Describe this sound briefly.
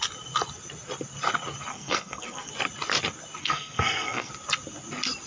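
Close-up chewing of cooked sugar-palm grubs.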